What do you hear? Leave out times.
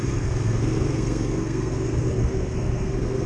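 Adventure motorcycle engine running steadily under way, its note shifting up and down a few times, over a constant rush of noise.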